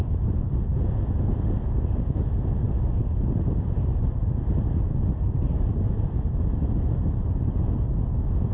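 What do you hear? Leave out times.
Steady low rumble of a car driving at road speed: tyre, road and wind noise with no distinct events.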